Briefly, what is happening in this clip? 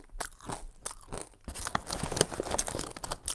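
Cassava chips being chewed close to the microphone: a run of sharp, irregular crunches.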